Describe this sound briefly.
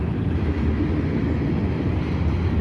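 Loaded covered hopper cars of a freight train rolling past on the rails, a steady heavy rumble of wheels on track.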